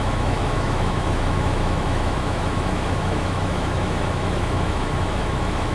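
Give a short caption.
MAN NG 313 articulated city bus, its diesel engine running steadily, heard from inside the passenger cabin.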